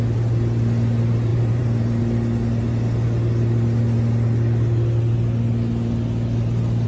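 Light aircraft's propeller engine droning steadily, heard inside the cabin: a constant low hum with fainter higher tones coming and going above it.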